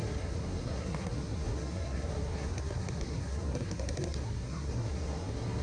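Cabin noise of an Embraer E190 taxiing, heard beside the wing: a steady low rumble from its GE CF34-10E turbofans at taxi power and the airframe rolling over the taxiway. A few faint clicks come near the middle.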